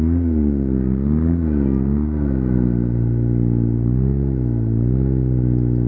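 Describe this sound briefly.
Arctic Cat M1100 Turbo snowmobile engine with a custom-built exhaust, revving up and down as the throttle is worked under way.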